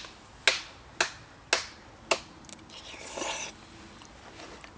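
Metal spoon clinking against a metal mug: five sharp clinks about half a second apart, each with a brief ring, then a short rustling noise about three seconds in.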